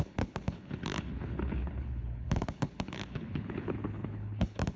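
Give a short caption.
Aerial fireworks display: a dense, irregular string of sharp bangs and cracks from shells bursting overhead, over a constant low rumble.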